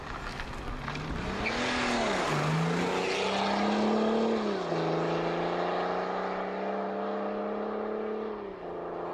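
BMW 3 Series estate car accelerating hard away. The engine climbs in pitch, drops at a gear change about two seconds in, and climbs again to a second shift near the middle. It then runs at a steady pitch and steps down slightly near the end. A rush of tyre noise comes as it pulls away.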